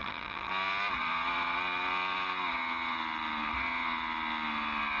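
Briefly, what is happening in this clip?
Ducati Panigale V4's V4 engine running hard at track speed.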